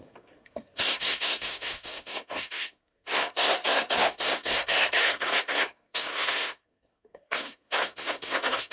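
Compressed air hissing from an air blow gun in rapid short blasts, blowing dirt off an old two-stroke engine, in several runs of pulses with brief pauses between them.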